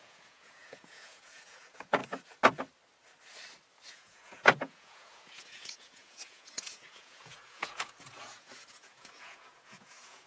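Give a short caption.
Scattered clicks and knocks inside a car cabin.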